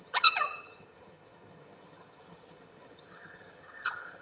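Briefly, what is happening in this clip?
Alexandrine parakeet calling.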